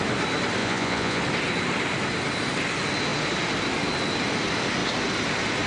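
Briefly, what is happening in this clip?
Machinery of a running snack-chip production line: motors, conveyors and oven blowers making a steady, even factory noise with a thin high-pitched whine held throughout.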